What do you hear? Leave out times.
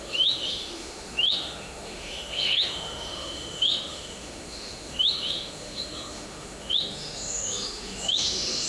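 Birds calling.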